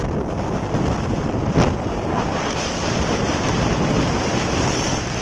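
Motorboat with a 115 hp outboard running at speed over open water: wind buffeting the microphone and water rushing past the hull. There is a single sharp knock about one and a half seconds in, and a high hiss grows stronger from about two and a half seconds in.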